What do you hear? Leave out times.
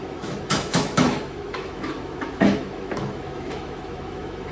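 Steel grill-frame pieces clinking and clanking as they are handled and set down on a steel welding table: a dozen or so irregular metal knocks, the loudest late on.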